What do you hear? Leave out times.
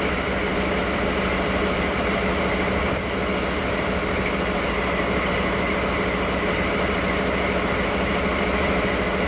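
DE10 diesel-hydraulic locomotive's V12 diesel engine running steadily at idle, a steady drone with a fixed hum.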